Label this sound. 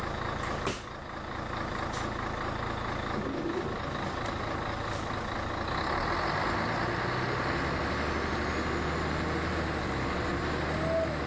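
bus engine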